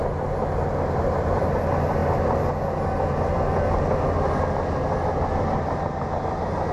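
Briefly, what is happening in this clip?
Heavy diesel engines running steadily: a dump truck with its tipper bed raised, dumping a load of soil, with a bulldozer working close by.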